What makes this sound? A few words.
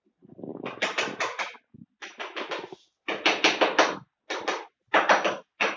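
scrubbing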